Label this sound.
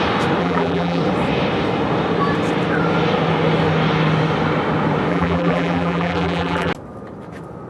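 jet engine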